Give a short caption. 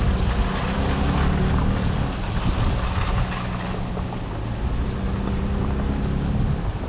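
Toyota Tundra pickup's engine running steadily at low revs while crawling along a dirt trail, heard from inside the cab over a rumble of road noise and a few small knocks.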